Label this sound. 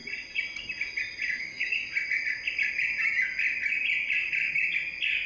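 animal call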